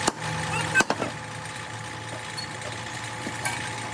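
An engine idling steadily, with a few sharp knocks about a third of a second in and again about a second in.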